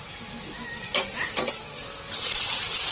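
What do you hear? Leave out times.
A few sharp clinks of utensils against a cooking pot.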